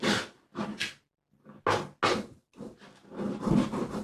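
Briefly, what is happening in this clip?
Kitten digging in cat litter in a plastic litter box: repeated short scratching strokes.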